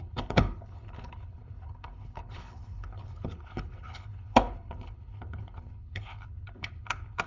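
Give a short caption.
Small hand screwdriver driving small screws into a 3D-printed plastic enclosure, with the plastic parts handled between screws: scattered irregular clicks and taps, a few louder knocks, over a steady low hum.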